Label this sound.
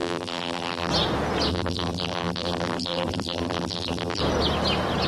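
bird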